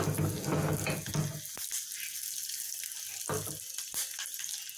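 Mustard seeds and asafoetida frying in hot oil in a small tempering pan: a steady sizzle with scattered sharp popping crackles from the seeds. The sizzle grows louder near the end.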